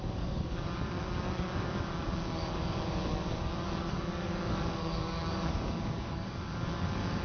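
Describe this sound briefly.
DJI Phantom quadcopter's electric motors and propellers whining close up, heard from the camera on board.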